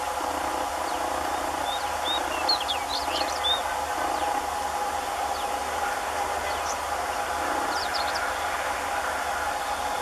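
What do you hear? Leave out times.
Steady distant drone of EMD WDG4 and WDP4D diesel locomotives heading a train from far off.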